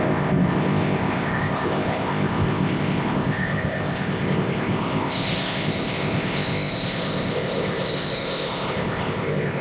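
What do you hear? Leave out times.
Haas SL-30M CNC turning center running, with a steady low mechanical hum.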